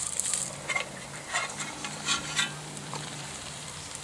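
Aluminium USGI mess kit lid clinking lightly against its pan a few times as it is lifted off, over a steady low hum.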